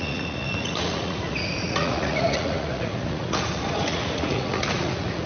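Badminton rally: sharp racket hits on the shuttlecock roughly once a second, with short high squeaks of shoes on the court floor and a steady low hum underneath.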